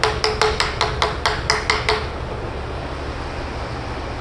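Small hammer tapping on the end of a drain pipe fitting, about ten quick taps in two seconds, each with a short ring.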